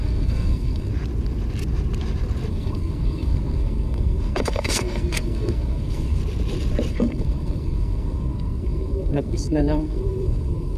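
Steady low rumble of wind buffeting the microphone, with a short run of sharp clicks about four and a half seconds in.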